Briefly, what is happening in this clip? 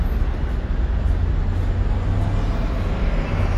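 Steady city street traffic noise: a low rumble under an even hiss, with no clear single vehicle standing out.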